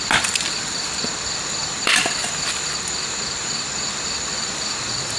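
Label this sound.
chopping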